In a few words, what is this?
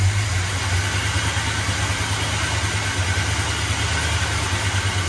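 truck engine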